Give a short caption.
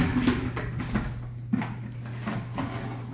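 Rottweiler puppy knocking and pushing an empty plastic bucket about on a hardwood floor.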